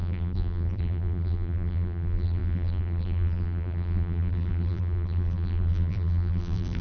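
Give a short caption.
Outdoor ambience.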